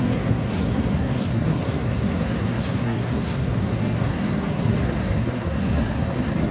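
Steady noise of a commercial kitchen's wok burners and exhaust hood fans running, with a few light clinks of metal utensils on steel.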